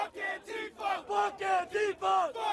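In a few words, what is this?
crowd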